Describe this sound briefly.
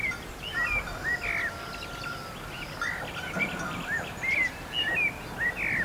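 Several wild birds chirping and singing.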